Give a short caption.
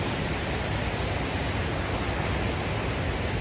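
Akerselva river rushing over rapids and a small waterfall: a loud, steady rush of falling water.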